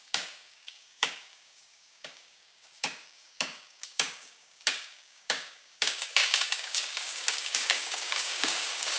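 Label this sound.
wood chopping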